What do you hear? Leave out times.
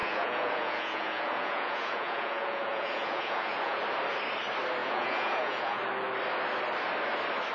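CB radio receiver on channel 28 putting out steady static hiss between transmissions of long-distance skip. Faint, garbled voices and carrier tones of distant stations sit under the noise.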